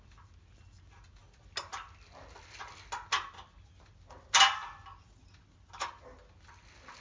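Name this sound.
ratchet wrench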